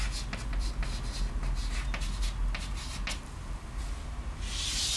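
Chalk writing on a chalkboard: a run of short taps and scratches as letters are written, then one longer scraping stroke near the end as a line is drawn under the heading.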